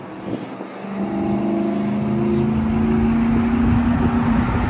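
A motor vehicle engine running with a steady hum, swelling in about a second in and holding with a low rumble underneath.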